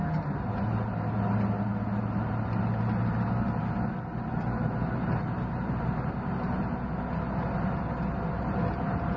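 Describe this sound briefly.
Scania K380 coach's DC12 inline-six diesel engine idling steadily.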